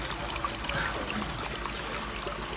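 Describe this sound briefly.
Small tabletop water wheel fountain running: a thin stream of water pouring from its flume onto the plastic wheel and trickling into the basin, steady, with small scattered splashes.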